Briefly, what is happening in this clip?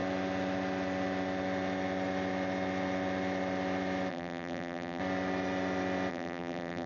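Rans Coyote ultralight's engine and propeller droning steadily in cruise, heard from inside the cockpit.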